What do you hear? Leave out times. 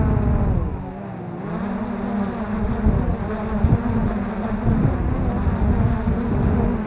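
Freex quadcopter's motors and propellers whining, heard from its onboard camera, the pitch rising and falling as the motors change speed. Heavy wind buffeting on the microphone underneath.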